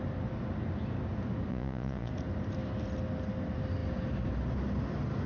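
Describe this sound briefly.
Steady low rumble of road traffic.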